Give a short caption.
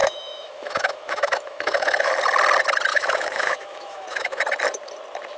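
Fine-toothed hand saw cutting a lengthwise slot into a small wooden lure body clamped in a bench vise.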